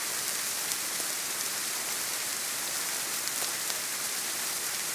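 Steady soft hiss with faint scattered ticks, an even background noise bed.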